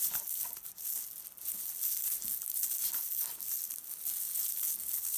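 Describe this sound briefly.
Crinkly rustling of stiff, flat tape yarn being worked with an aluminium crochet hook in single crochet, the yarn pulled through and drawn tight stitch after stitch.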